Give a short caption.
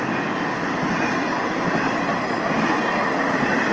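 Florida East Coast Railway freight train's cars rolling steadily past, a continuous rumble of wheels on rail.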